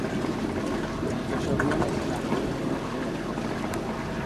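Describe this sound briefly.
Steady low hum of a sportfishing boat's engines under a wash of water noise, with a few faint clicks.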